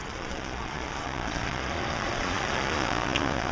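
Steady rushing street noise with no clear single event, swelling slightly in the last second.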